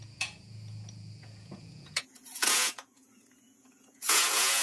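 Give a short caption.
Makita cordless impact driver driving screws through a steel plate into plywood in short bursts.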